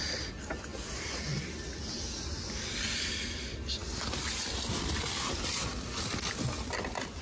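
Hands working on electrical wiring and a metal box: scraping, with a run of short clicks and knocks from about three and a half seconds in, over a low steady rumble.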